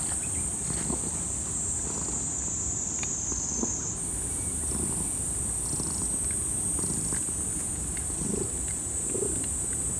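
A calico cat purring low and steady while a slicker brush strokes through its fur. A steady high-pitched insect chorus is the loudest sound, stepping slightly higher about four seconds in.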